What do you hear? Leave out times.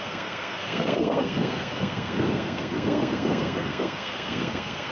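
The truck's International DT466 diesel engine runs to power the crane while the boom is worked.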